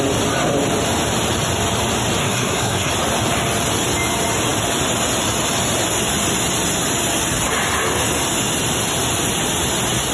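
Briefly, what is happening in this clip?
Steady rushing hiss of air from a Homag BMG 311 CNC router's air system, with a few faint knocks.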